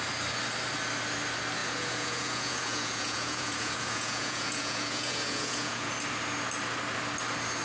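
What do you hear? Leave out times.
A Galapagos giant tortoise grazing, tearing and cropping grass with its beak.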